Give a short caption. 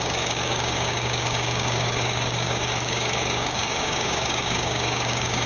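Steady hiss with a low hum underneath, holding level with no distinct events. This is the background noise of a film soundtrack with no recorded sound.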